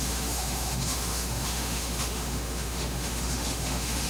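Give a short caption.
Kitchen tap running steadily, the stream splashing over an arrow shaft and its fletching as the soap is rinsed off under it.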